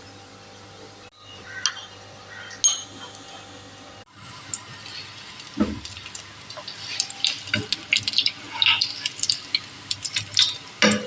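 Two sharp clicks, then burger patties frying in oil on a flat pan: a steady hiss with many small crackles and pops, and a few knocks of a metal spatula against the pan. The frying cuts off suddenly near the end.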